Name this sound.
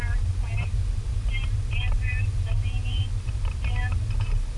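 rumble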